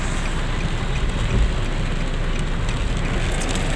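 Heavy rain on a car and wet-road tyre noise, heard from inside the car's cabin as a steady rush with a low rumble underneath.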